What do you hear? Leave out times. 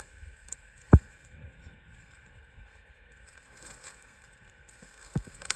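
Dry twigs and branches in a brush pile cracking, snapping and rustling as hands push into it. The clicks are scattered.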